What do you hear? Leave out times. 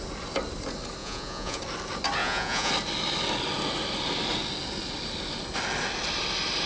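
Handheld butane gas torch aimed at kindling: a click.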